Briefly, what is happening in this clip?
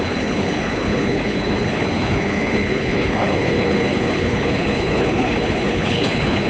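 Twin-screw plastic sheet extrusion line running: a steady, loud machine noise with a constant high-pitched whine.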